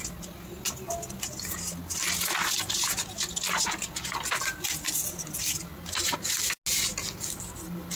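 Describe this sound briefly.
Craft paper being handled.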